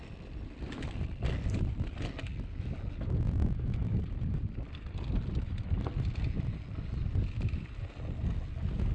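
Mountain bike rolling fast down a dirt singletrack, with wind buffeting the microphone as a steady low rumble and the bike rattling and clicking over bumps in the trail.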